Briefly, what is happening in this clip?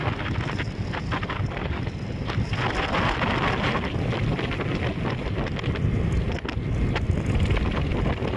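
Wind buffeting the microphone of a moving motorbike at road speed, a dense steady rush with the bike's running noise underneath.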